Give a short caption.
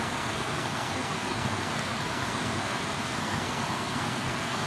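Steady rush of white water pouring over a river surf wave and rapids.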